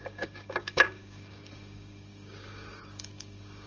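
Screwdriver driving small screws into the metal front cover of a Kirby G4 vacuum cleaner: a run of quick small clicks with a sharper click about a second in, then a few faint clicks later.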